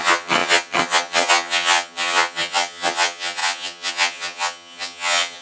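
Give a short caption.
Scissors snipping through a sheet of printer paper, cutting out a mailing label: a fast run of sharp clicking cuts and paper rustle, broken by a couple of short pauses. The scissors are blunt and struggle to cut.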